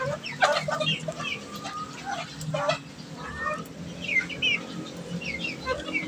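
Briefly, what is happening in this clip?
A flock of kate bantam chickens clucking.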